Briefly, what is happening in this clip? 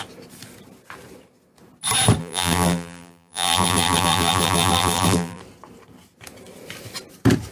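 Milwaukee Fuel cordless drill/driver running under load.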